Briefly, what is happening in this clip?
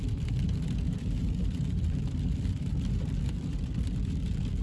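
Car driving on a road, heard from inside the cabin: a steady low rumble of engine and tyres.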